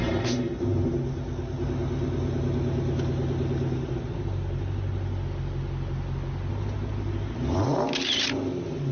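2010 Dodge R/T's 5.7-litre HEMI V8 idling steadily through its dual exhaust. About seven and a half seconds in it is revved once, rising sharply, then settles back to idle.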